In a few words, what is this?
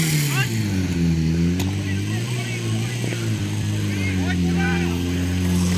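fire pump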